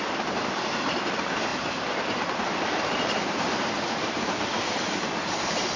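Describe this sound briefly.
Double-stack intermodal container cars of a freight train rolling past.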